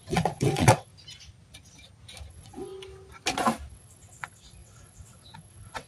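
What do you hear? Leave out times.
A handful of short knocks, taps and scrapes from a circuit board and soldering tools being handled on a workbench.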